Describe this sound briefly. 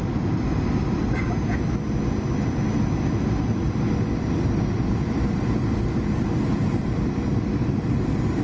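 Cabin noise inside a Boeing 737-800 on final approach: its CFM56-7B turbofans and the airflow make a steady low rumble, with faint thin whines above it.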